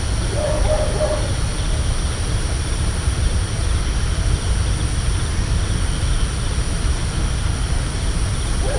新龍路599號, Xinlong Rd., Xinpu Township - Dog sounds
early morning, Dog sounds, Frogs, Insects, stream, Binaural recordings, Sony PCM D100+ Soundman OKM II
Xinpu Township, Hsinchu County, Taiwan